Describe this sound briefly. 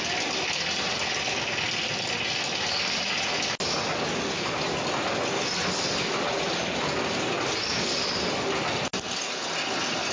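Old pumping-station machinery running steadily: the 1914 Richard Hornsby twin-cylinder Stockport gas engine and the pumping gear it drives, a continuous mechanical clatter and rumble.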